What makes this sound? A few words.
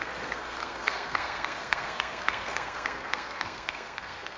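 applause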